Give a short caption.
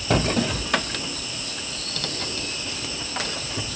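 Steady chorus of insects buzzing at several high pitches.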